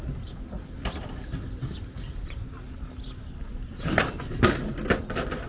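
Outdoor background rumble with faint, short high chirps, and a brief run of sharp clattering knocks about four seconds in.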